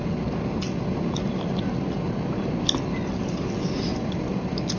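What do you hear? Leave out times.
Close-miked mouth sounds of eating rice and curry by hand: chewing with wet smacks and many short, irregular clicks.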